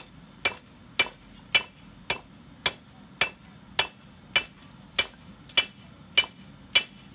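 Hand hammer striking red-hot 1084 high-carbon steel on an anvil in a steady rhythm of about two blows a second, each blow with a short metallic ring. This is the bladesmith drawing out a narrow tang.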